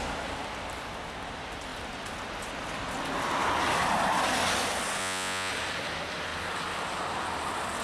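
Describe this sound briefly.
Road traffic on a wet city street.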